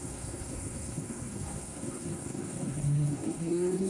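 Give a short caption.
Street traffic noise: a steady wash with a constant high hiss.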